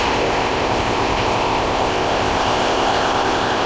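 Steady rushing of a river, an even wash of noise with no change in level.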